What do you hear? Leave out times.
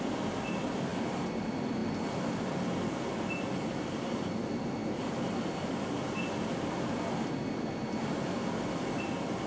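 Wide-format roll-to-roll UV inkjet printer running, its printhead carriage shuttling back and forth across the media: a steady mechanical whir and hiss.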